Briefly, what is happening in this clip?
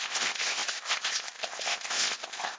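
Foil blind-box pouch crinkling as it is pulled from its cardboard box and torn open by hand: a dense run of sharp crackles.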